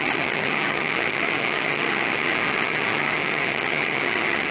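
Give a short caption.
Airbus A321neo's jet engines running at low taxi power: a steady, loud rushing whine with a strong hiss.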